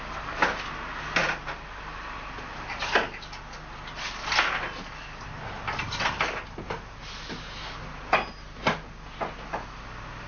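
Irregular clicks, taps and short scrapes of hand tools and metal parts being worked on at a bench vice, over a faint steady hum.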